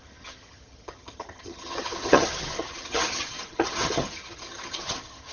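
Food packaging rustling and crinkling as grocery packages are handled, with a few sharp clicks and knocks. It starts about a second in, and the loudest crackle comes a little over two seconds in.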